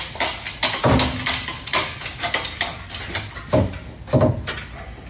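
Irregular knocks and clanks of a transfer case and its lifting strap being handled, the loudest about a second in, with more around two seconds and a pair near four seconds.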